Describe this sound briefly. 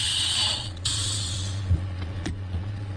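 Steady low electrical hum in a powered-up Phenom 300 cockpit with the engines not yet started. Scattered clicks of cockpit switches and controls being set punctuate it, along with a few short bursts of hissing.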